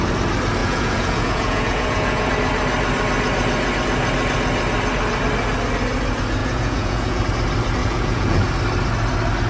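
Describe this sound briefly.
John Deere 8370R's 9.0-litre six-cylinder diesel engine idling steadily, heard from inside the cab.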